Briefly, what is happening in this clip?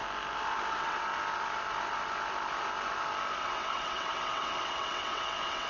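Small vintage Johnson 2 HP Seahorse two-stroke outboard motor running steadily while pushing a canoe along.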